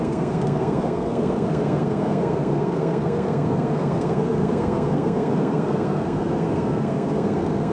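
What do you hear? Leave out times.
Steady cabin noise of a McDonnell Douglas MD-88 airliner in flight on approach: an even rush of jet engine and airflow noise, heaviest in the low range, with a faint steady tone above it.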